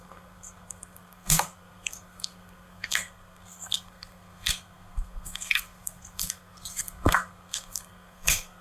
Playing with a milky slime
Playing with a milky/watery slime. Recorded with a Blue Yeti.